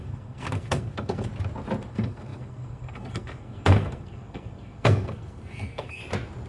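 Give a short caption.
Plastic centre-console trim being handled and pressed into a car's dash.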